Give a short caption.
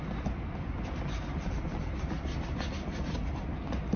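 Steady, fine, scratchy rubbing on a leather shoe, a Gaziano & Girling punched cap-toe, as it is polished toward a mirror shine.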